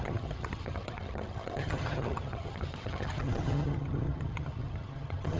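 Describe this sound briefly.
Aerial fireworks display: a rapid run of shells launching and bursting with deep booms and sharp cracks, mixed with dense crackling.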